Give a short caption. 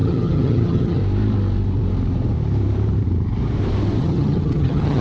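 Honda Recon ATV's single-cylinder four-stroke engine running steadily while riding a trail, its pitch rising and falling with the throttle.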